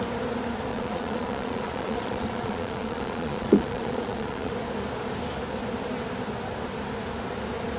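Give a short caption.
Steady buzzing of a honey bee colony in an opened hive, an even hum with no breaks.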